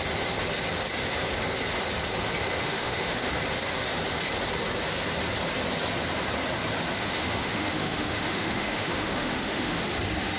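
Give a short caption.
Steady rush of water from a stream flowing through a narrow rock canyon.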